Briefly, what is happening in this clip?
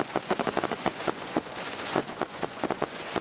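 Fireworks going off: a dense, continuous crackling of many small pops.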